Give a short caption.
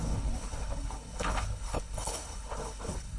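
Clear plastic spirograph gear wheel and ring clicking and clattering as they are lifted off the paper and set down. There are several sharp clicks.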